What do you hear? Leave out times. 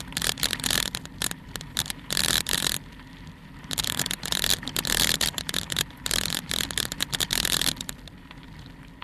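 Tyres rolling over a gravel dirt track: a continuous, irregular crunching and crackling of loose stones that swells and eases as the surface changes.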